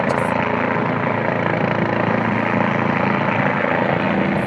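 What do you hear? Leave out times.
Bell 407 helicopter on final approach, its rotor and turbine engine growing steadily louder as it comes closer.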